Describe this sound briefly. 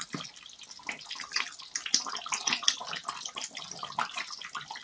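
Chicken curry simmering in a steel pan, with small irregular bubbling pops and crackles in the sauce, and a silicone spatula stirring through it now and then.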